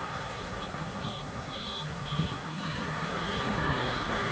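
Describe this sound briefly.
Paragliding variometer beeping in short runs of tones that shift in pitch, the beeping that signals the glider climbing in lift, over a steady rush of wind on the camera microphone.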